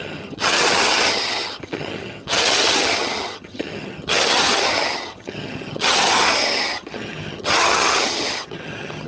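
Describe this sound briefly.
Person inflating a Sea to Summit inflatable sleeping mat by mouth.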